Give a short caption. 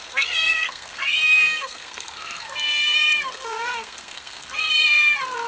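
Steady rain falling, with a kitten meowing.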